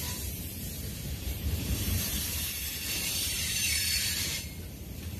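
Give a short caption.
Loaded bulkhead flatcars of a Union Pacific manifest freight train rolling past at close range: a steady low rumble of steel wheels on rail, with a high hiss that swells and drops out several times as the cars go by.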